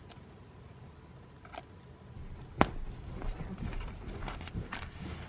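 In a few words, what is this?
jewelry pouch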